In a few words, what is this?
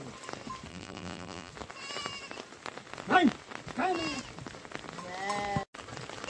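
sheep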